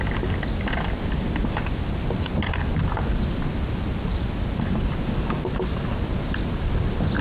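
A puppy mouthing and pushing a plastic plant pot across grass: irregular light taps, knocks and scrapes of the plastic, with a brief cluster of knocks about two and a half seconds in, over a low steady rumble.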